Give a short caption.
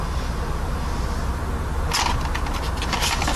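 Handling noise of a plastic scale model being turned over in the hands: scattered small clicks and brief rustles over a low steady hum.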